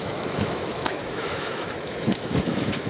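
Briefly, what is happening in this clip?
Steady wind rush on a cyclist's earpiece microphone while riding, with a few scattered sharp clicks.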